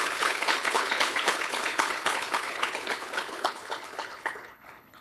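Audience applauding, many hands clapping, dying away near the end.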